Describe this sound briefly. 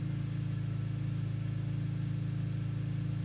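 2004 BMW E46 M3's S54 inline-six idling after a cold start, heard through an Eisenmann Race rear muffler as a steady, deep exhaust note.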